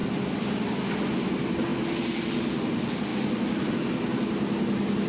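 Automatic shrink-wrap machine's heat tunnel and conveyor running: a steady whir with a low, even hum.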